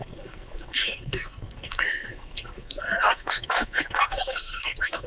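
A person eating curry-cooked crab legs: irregular small cracks and clicks of the shell, with chewing and sucking, busier in the second half.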